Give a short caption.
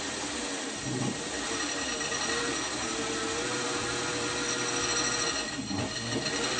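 TAKING TK-802 bell-knife leather skiving machine running and shaving down the edge of a vegetable-tanned leather strip as it is fed through. It gives a steady motor whine over a hiss, the whine wavering slightly in pitch as the leather passes the knife.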